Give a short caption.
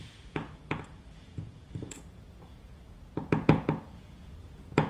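Small metallic clicks and taps from a brass Assa Twin V-10 lock cylinder being handled and taken apart: a few single clicks.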